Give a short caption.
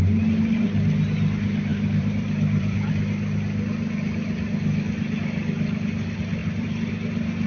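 A river cruise motor ship's diesel engines running with a low, steady drone as it manoeuvres away from the pier.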